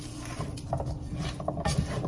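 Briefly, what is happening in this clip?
Silicone spatula stirring seasoned kielbasa pieces in a saucepan: irregular soft knocks and scrapes against the pot.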